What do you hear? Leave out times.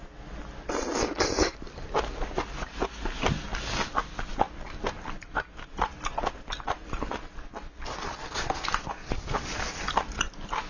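Close-miked mukbang eating: loud, continuous chewing and lip-smacking as sauce-dipped seafood is bitten and eaten.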